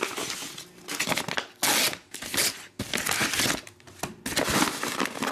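Manila paper envelopes being handled and opened: paper rustling and crinkling in a run of short bursts, the loudest about one and a half seconds in.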